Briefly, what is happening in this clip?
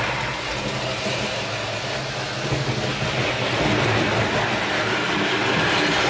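MTH RailKing C&O Allegheny 2-6-6-6 O-gauge model steam locomotive running on three-rail track: a steady mechanical rumble of motor and wheels.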